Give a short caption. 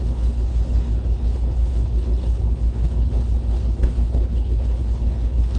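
A steady low hum, with a handful of sharp clicks standing out above it.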